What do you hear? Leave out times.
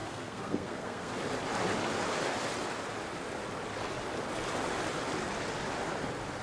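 Rough sea surf washing and breaking.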